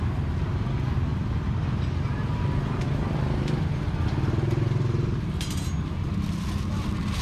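Street traffic, mostly motorbike engines running close by, with a few sharp clatters from about five seconds in.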